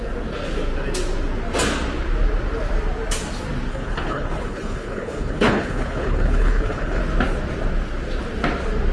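Market hall ambience: background voices of vendors and shoppers, with scattered sharp knocks and clatters and a low steady rumble underneath.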